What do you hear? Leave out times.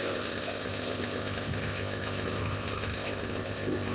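JCB 3DX backhoe loader's diesel engine running steadily.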